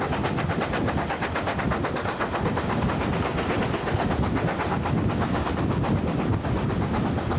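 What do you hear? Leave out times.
Heritage passenger train running along the line, a steady rumble and clatter of coach wheels on the rails heard from a carriage window.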